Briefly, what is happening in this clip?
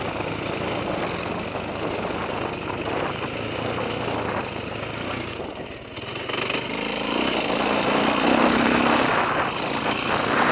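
Dirt bike engine heard from a helmet-mounted camera while riding, rising and falling with the throttle, mixed with wind noise on the microphone.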